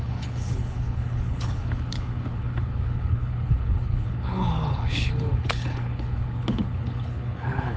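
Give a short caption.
Steady electrical hum of a power substation, a low drone with fainter higher tones held throughout. A man's voice murmurs briefly a few times, and small clicks come now and then.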